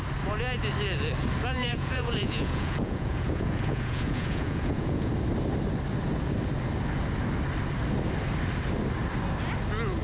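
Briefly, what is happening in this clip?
Motorcycle riding along at a steady speed: a constant low engine hum under heavy wind noise buffeting the microphone.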